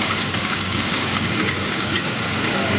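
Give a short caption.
Steady, dense background din of a busy coffee-shop drinks stall.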